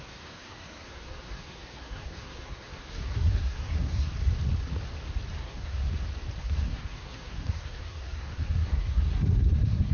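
Steady splashing of a fountain's water jet, with gusts of wind rumbling on the microphone from about two and a half seconds in, strongest near the end.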